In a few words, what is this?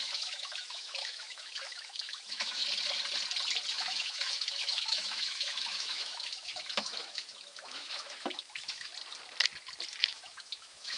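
pouring water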